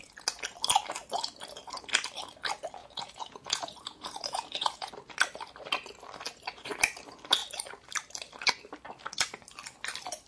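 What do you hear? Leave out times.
A person chewing a mouthful of gummy jelly candy, with wet, sticky smacks and clicks coming quickly and unevenly.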